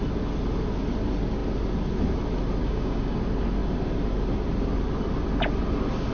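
Steady low rumble heard inside a car idling in the queue at an automatic car wash, with the wash machine working ahead; a single short click about five and a half seconds in.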